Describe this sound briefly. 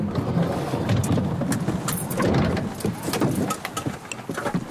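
Passenger van's side door and gear being handled: a string of sharp knocks and clunks over rustling as people climb out of the van with their instruments.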